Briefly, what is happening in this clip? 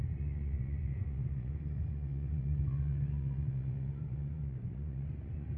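Steady low road and engine rumble heard from inside a moving intercity bus.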